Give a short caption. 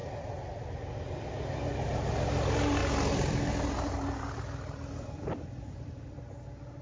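Two Class 37 diesel locomotives, English Electric V12 engines, passing at full throttle in a heavy thrash. Their horns are sounded in tones on the approach.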